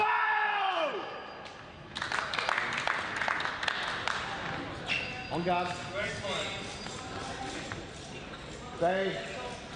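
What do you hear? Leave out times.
Fencers' feet thudding and stamping on a metal piste in a large hall, over background voices.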